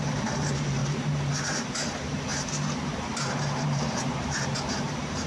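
Chisel-tip marker nib stroking across paper while lettering a word: a faint series of short scratchy strokes, over a low steady hum.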